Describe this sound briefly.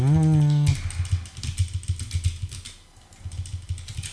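Computer keyboard typing.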